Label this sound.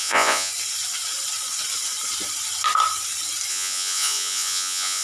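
frying food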